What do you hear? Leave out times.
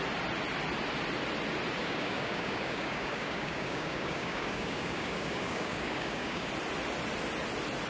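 Heavy rain, a steady loud rush that does not let up, heard inside a large hall under its roof during a storm.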